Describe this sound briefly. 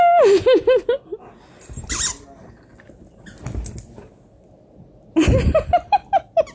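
Yellow Labrador retriever whining in high, squeaky runs of quick pulses.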